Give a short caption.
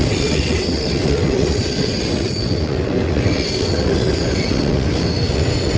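Freight cars of a manifest train rolling past close by: a steady rumble of steel wheels on rail.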